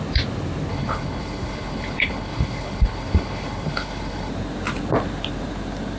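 About half a dozen light, scattered clicks and taps of utensils and dishes during kitchen work. The sharpest come near the start and about five seconds in.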